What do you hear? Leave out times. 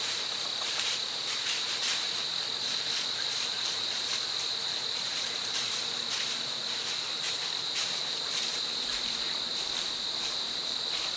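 Steady, faint chorus of crickets trilling in autumn woods, one high even note.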